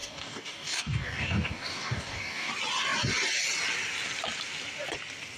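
Cardboard shipping box being handled and turned over: a few dull bumps, a scraping rustle of cardboard and packaging, and a couple of light clicks.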